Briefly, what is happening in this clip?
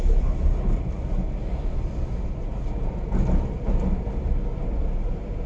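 MTR Kwun Tong line metro train running along the track, heard from inside the carriage: a steady, loud low rumble of wheels on rail, with a few brief knocks as it goes.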